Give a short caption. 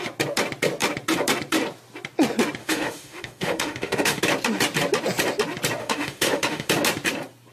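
A rapid, irregular run of clicks, taps and rattles.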